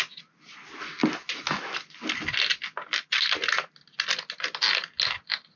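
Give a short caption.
Clicks and clatter of small parts being handled as the belt-drive cap is fitted back on: a few separate clicks.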